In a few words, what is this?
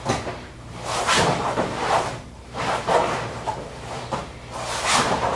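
body on mat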